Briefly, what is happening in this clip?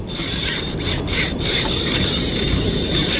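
Lure Killer 6000 spinning reel being worked against a hooked fish: a steady rasping of reel and line, over wind and sea noise.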